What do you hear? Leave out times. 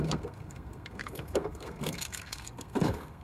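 Light clicks and rattles.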